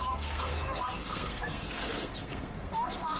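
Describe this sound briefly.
Water buffalo being hand-milked.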